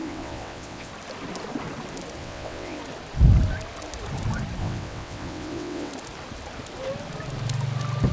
whales sound hydrophone, saint gilles de la reunion
au large de saint gilles de la Réunion baleine à bosse